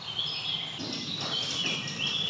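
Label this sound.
bird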